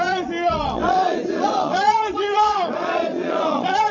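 A crowd of worshippers chanting a short devotional call in unison over and over, many voices overlapping and rising and falling with each call.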